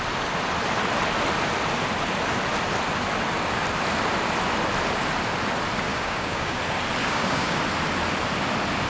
大屯溪, 淡水區, New Taipei City - At the river to the sea
At the river to the sea, the waves
Zoom H2n MS+H6 XY
15 April 2016, ~09:00